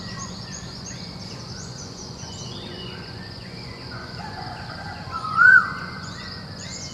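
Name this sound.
junglefowl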